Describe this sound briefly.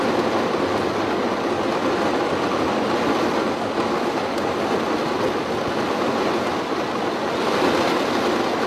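Heavy typhoon rain falling steadily.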